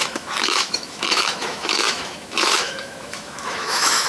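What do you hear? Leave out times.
Close-miked eating sounds of a person chewing a handful of rice and coconut-milk-stewed tilapia.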